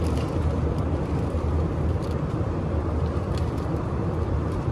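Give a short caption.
Jet airliner cabin noise.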